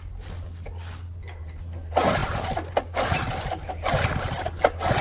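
Recoil starter on a Mikasa plate compactor's small engine being pulled hard again and again: four short whirrs of the cord and cranking engine about a second apart, starting about two seconds in. The engine does not fire.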